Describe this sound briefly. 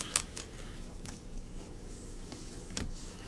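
A stack of glossy trading cards handled and flipped through by hand, with several short bursts of rustling, sliding and crinkling and a few light clicks.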